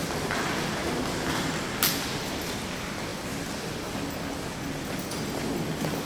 Berlin Messe, hall 7, hallway, steps, elevators, ambience
Berlin, Deutschland